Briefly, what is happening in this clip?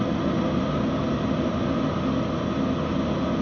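Milling machine running with a roughing end mill cutting into a metal block: a steady motor hum with cutting noise.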